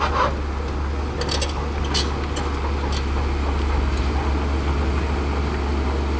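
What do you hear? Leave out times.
Shantui crawler bulldozers' diesel engines running steadily under load while pushing sand, a deep continuous rumble with occasional sharp metallic clanks from the tracks and blade.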